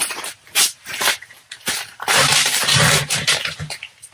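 Handling and movement noise: a run of short clicks and rustles, then, about two seconds in, a louder stretch of rustling and crunching lasting nearly two seconds, from clothing and gear as a person bends down on an ice floor.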